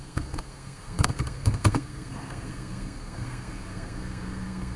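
Typing on a computer keyboard: a quick run of keystrokes a little over a second in, then a few lighter key taps, over a steady low hum.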